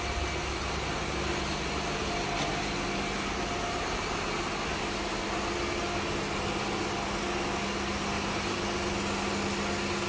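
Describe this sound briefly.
Battery-electric city bus running at a stop, giving a steady electric hum.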